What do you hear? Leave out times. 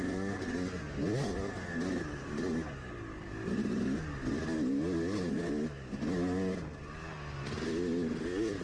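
A Yamaha YZ250-series two-stroke dirt bike engine being ridden along a trail. The revs climb and fall again and again as the throttle is worked.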